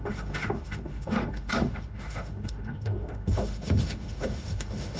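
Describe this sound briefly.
Irregular clicks and knocks from hands and tools working inside a Vaillant combi boiler around its pump and expansion vessel, with a faint low rush of water as the boiler is drained down.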